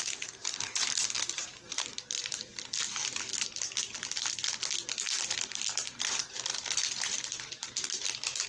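Plastic wrapper of a Salted Caramel Milky Way bar crinkling as it is opened by hand, a dense run of quick, uneven crackles.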